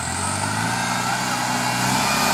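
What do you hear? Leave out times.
Turbocharged New Holland Ford 7740 tractor's diesel engine working under load pulling a disc plough.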